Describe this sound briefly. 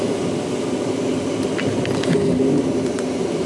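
Steady running noise of a passenger train heard from inside the carriage: the low rumble of wheels on the rails. A few faint, short high squeaks and clicks come through now and then.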